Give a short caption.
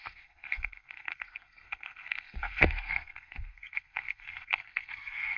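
Crackling, clicking underwater sound heard by a microphone beneath lake ice.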